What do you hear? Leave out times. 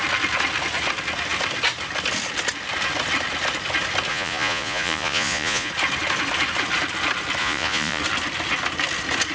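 Antique hit-and-miss engine running with a steady mechanical clatter, with a few sharp clicks over it.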